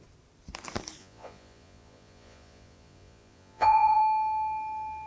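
Small brass singing bowl struck once about three and a half seconds in, ringing with one clear tone that slowly fades, marking the end of the timed writing period. Before it, a soft rustle of paper.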